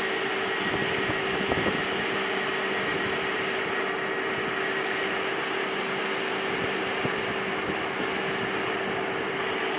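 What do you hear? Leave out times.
Pesa Dart (ED161) electric multiple unit humming steadily close by: an even noise with a constant tone in it, no rising or falling pitch.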